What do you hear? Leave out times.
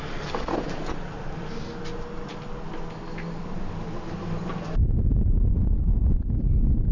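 A vehicle engine running with a steady low hum, with a few faint knocks.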